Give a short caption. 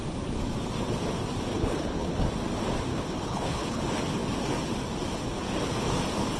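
Pacific surf breaking and washing over basalt rocks, foaming through a rocky channel.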